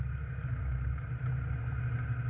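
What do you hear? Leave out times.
Yamaha YXZ1000R side-by-side's three-cylinder engine running steadily under way, heard from inside the cab, with a steady high whine over the engine note.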